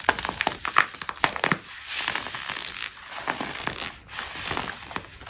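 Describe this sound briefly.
Dry, crumbly blocks of chalky white powder being crushed and crumbled.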